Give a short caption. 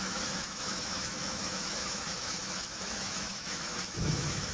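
Red wine poured into a hot stainless stockpot on a commercial gas range, sizzling and bubbling as it reduces, over a steady roar and hiss from the burner.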